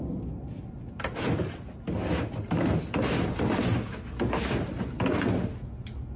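A plastic kiddie pool with water in it being shoved across wet concrete by a dog: about eight scraping, sloshing pushes in a row, starting about a second in.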